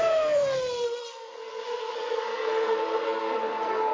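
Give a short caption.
Red Bull Racing Formula 1 car's 2.4-litre Renault V8 at high revs.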